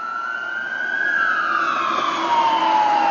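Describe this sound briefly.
Fire apparatus sirens wailing, each sweep rising quickly and falling more slowly, over and over.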